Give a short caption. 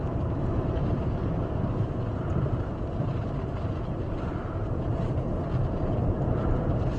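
Hurricane wind and heavy rain.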